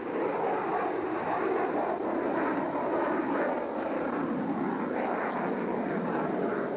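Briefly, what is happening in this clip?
Fixed-wing aircraft engine running steadily, a constant dense noise without breaks.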